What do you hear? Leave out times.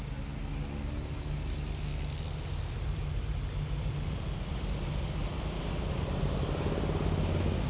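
Car engine idling with a steady low, lumpy rumble while the car stands still.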